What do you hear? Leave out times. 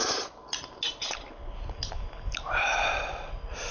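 A person slurping up mouthfuls of very spicy instant noodles, with repeated sharp, hissing breaths sucked and blown through the mouth against the chili burn.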